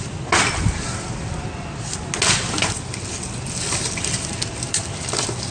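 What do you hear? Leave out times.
Chopping tool hacking into brush-pile wood.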